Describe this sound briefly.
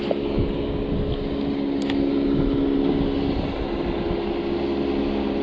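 Motorboat engine running steadily on the lake, a low, even hum with a few fixed tones that holds the whole time.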